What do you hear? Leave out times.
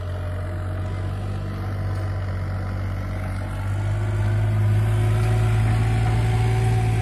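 Preet 955 tractor's diesel engine running steadily as it pulls a trolley over mounded earth.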